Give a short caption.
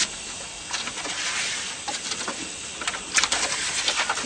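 Scissors cutting through thin plastic sheeting, with the plastic rustling and crinkling between short sharp snips.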